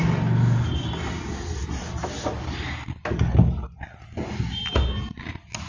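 A steady rubbing, scratching noise for about three seconds, followed by a few light clicks and knocks.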